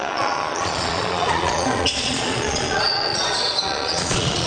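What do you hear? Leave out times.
Indoor futsal match in a large, echoing sports hall: players calling and shouting to each other, with scattered thuds of the ball being kicked and bouncing on the court floor.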